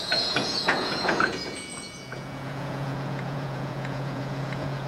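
Loaded coal hopper wagons rolling past with high-pitched wheel squeal and a few sharp clanks. About two seconds in this gives way to the steady low drone of a British Rail heavy freight diesel locomotive's engine as it approaches.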